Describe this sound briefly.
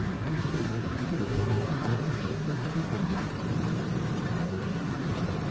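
Truck engine running steadily while driving, a continuous low drone with road noise, heard from inside the cab.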